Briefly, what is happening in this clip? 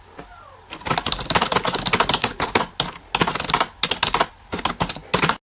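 Typing on a computer keyboard: quick runs of key clicks.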